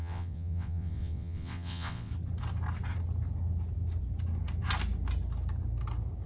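Velcro straps of a Mucky Nutz plastic mudguard being wrapped around a mountain bike's suspension fork and pressed together: scattered scratchy rips and clicks, the loudest about two and five seconds in, over a steady low hum.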